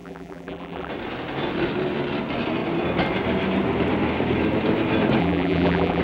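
Train passing close by, getting louder about half a second in and then staying loud, with a steady low hum under the rolling noise.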